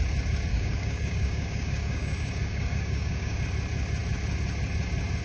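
An engine idling: a steady low rumble with a faint hiss above it.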